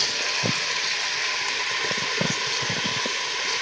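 Meat frying in oil in a cooking pot, a steady sizzle, with a few soft low thuds as a red onion is sliced by hand into the pot.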